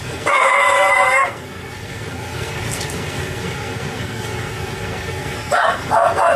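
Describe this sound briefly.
A dog barking.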